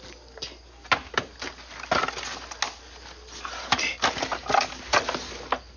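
Irregular crackling and rustling of dry leaves and debris being disturbed by hand, with scattered sharp clicks throughout.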